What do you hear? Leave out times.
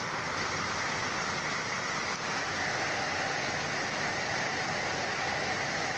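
Heavy hail pelting down on grass and hard ground: a dense, steady roar of hailstones.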